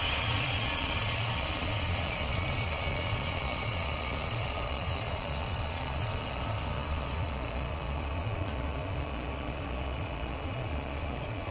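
Bryant heat pump outdoor unit running: a steady low hum from the compressor, with a hiss over it that gradually fades.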